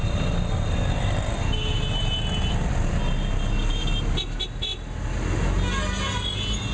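Auto-rickshaw engine running loud and rough, heard from inside its open cabin amid dense road traffic. Vehicle horns toot several times, with a quick run of short beeps about four and a half seconds in.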